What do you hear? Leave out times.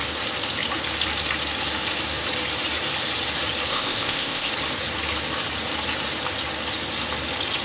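Karaage chicken pieces deep-frying in hot oil: a steady sizzling hiss with fine crackles.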